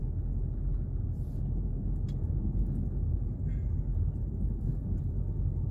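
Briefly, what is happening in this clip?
Steady low rumble of a car driving slowly, engine and road noise heard from inside the cabin.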